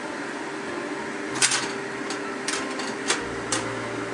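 Metal wok and cooking utensils knocking and clinking on a gas stove, about five sharp clinks spread over a few seconds, over a steady background hum.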